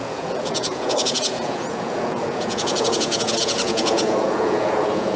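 Rapid high-pitched chattering trills from an animal, in four bursts; the longest runs about a second and a half in the middle. Steady low background noise lies underneath.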